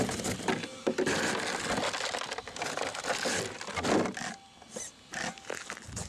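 Twigs, dry grass and grit crackling and scraping as they are cleared from an RC truck's jammed front steering. The crackling is dense for about four seconds, then gives way to a few short bursts near the end.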